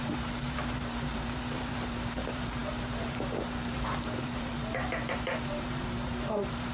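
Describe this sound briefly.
Sliced onions frying in oil in a nonstick pan: a steady sizzle with a low hum underneath.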